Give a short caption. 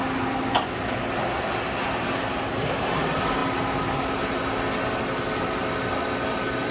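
Daewoo Puma 8 CNC lathe running under power.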